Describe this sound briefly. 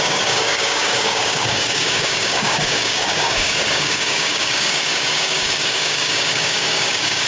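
Hand blender with a chopper bowl attachment running steadily, mincing herring.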